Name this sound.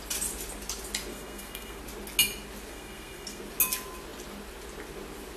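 cutlery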